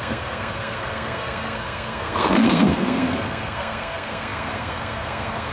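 A brief scraping rustle a little over one and a half seconds in, lasting about a second: a PAR meter's sensor and its cable being dragged across a cardboard floor.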